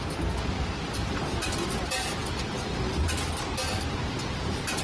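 Keychain medal engraving vending machine's selector knob being turned by hand, giving about half a dozen separate sharp clicks, over a steady low rumble.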